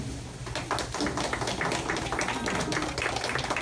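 A small audience applauding: scattered, irregular hand claps that begin about a second in and continue.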